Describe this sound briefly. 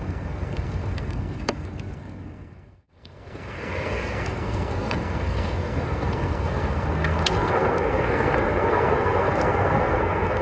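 Rain falling.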